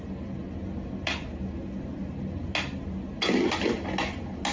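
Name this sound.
metronome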